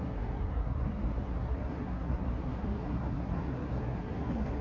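Steady low outdoor background rumble with no distinct events, the kind of even noise left by distant road traffic and air moving past the microphone.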